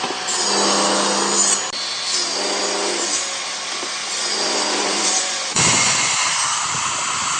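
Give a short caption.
Woodworking power tools cutting wood.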